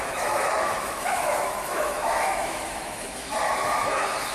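Dogs barking in a busy dog-show hall, in bursts every second or so over a steady background din.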